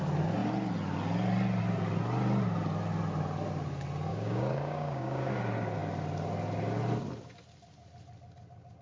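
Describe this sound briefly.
Modified Jeep Wrangler's engine revving hard under load as it claws up a steep muddy gully, its pitch rising and falling again and again, with a hiss of tyres spinning in mud.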